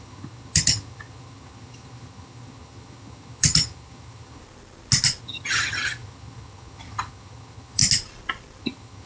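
Computer mouse button clicking four times, a few seconds apart, each click a quick press and release.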